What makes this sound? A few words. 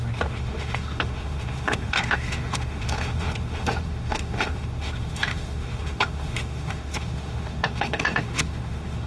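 hammer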